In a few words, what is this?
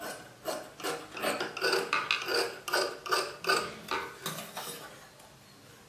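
sewing machine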